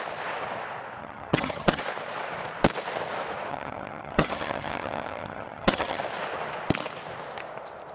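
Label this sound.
firework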